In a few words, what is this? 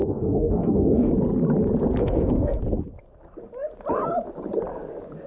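splash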